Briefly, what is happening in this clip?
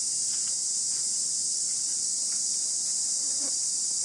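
Steady, unbroken high-pitched drone of an insect chorus, with faint soft clicks and smacks from a young macaque drinking milk from a carton.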